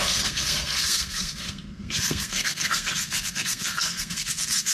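Scrubbing grimy car interior trim pieces with acetone to strip the dirt before dyeing: quick repeated rubbing strokes, with a short break about one and a half seconds in.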